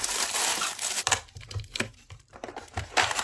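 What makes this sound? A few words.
plastic wrap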